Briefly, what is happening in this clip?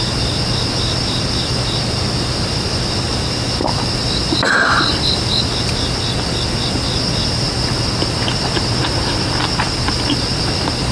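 Steady chirring of insects in the surrounding forest, with a few sharp clicks and knocks.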